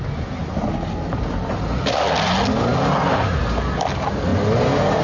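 Land Rover Discovery Sport's engine rising and falling in revs as it crawls over rock and dirt. About one and a half seconds in, a loud rough scraping rush of the tyres and body on the rock starts, with a sharp knock about three and a half seconds in and more scraping near the end.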